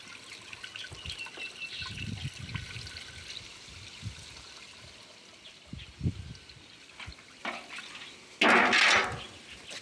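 A water-based spray mix pouring from a stainless steel pail into a plastic backpack sprayer tank, trickling and splashing as the tank fills. A brief louder noise about eight and a half seconds in, after the pouring has stopped.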